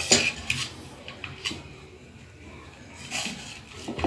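Metal spoon scraping and clinking against a stainless steel bowl as it stirs a crumbly rice-flour dough, in short uneven strokes with a quieter stretch in the middle.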